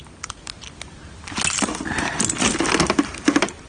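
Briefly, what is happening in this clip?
Hands rummaging through a pile of keychains and plastic-wrapped items: plastic crinkling with small hard objects clicking against each other.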